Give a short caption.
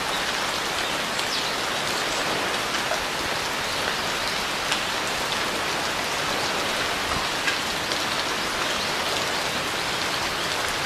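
Steady rain falling, an even hiss with scattered individual drops ticking.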